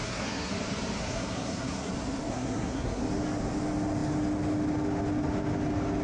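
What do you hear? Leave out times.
Two WAG-7 electric locomotives passing at close range, a steady loud rumble and rattle of wheels and running gear.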